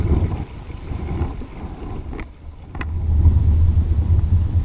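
Strong wind buffeting the camera microphone, a deep rumble that eases for a moment about two and a half seconds in and then comes back stronger, over the rush of a fast river. A couple of light clicks sound near the lull.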